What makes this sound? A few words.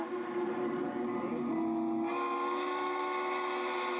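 steam whistle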